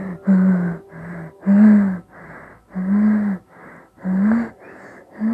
Sound effects > Other
Girl soft moaning
Girl, moaning, mastrabate